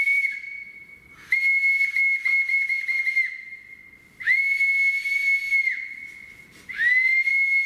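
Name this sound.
boatswain's whistle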